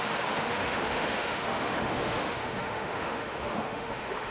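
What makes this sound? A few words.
waves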